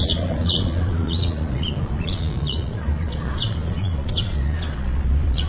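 Short, high chirping calls repeated two or three times a second, each a quick falling squeak, over a steady low rumble.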